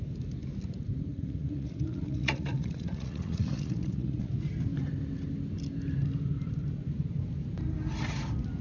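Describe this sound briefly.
A steady low rumble underlies scattered clicks and taps from handling food and utensils.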